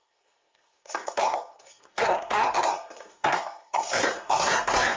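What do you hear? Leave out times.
Plastic sport-stacking cups being stacked up and down at speed in a 3-6-3 sequence. A couple of light taps.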